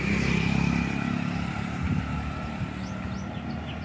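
Motorcycle engine running as it passes along the road, its hum slowly fading, with a few bird chirps near the end.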